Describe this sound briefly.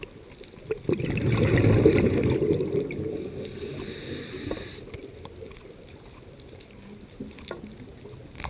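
A scuba diver breathing underwater through a regulator.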